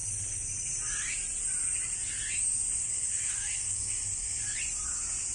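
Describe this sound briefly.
A steady, high-pitched drone of a summer cicada chorus in the trees.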